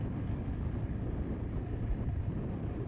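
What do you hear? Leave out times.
KTM 390 Adventure's single-cylinder engine running at a steady, low speed while riding a dirt track, the note holding nearly constant, over an even hiss of wind and tyre noise.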